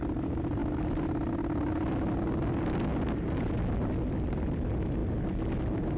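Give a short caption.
Honda NC700's 670 cc parallel-twin engine running steadily under way on a gravel track.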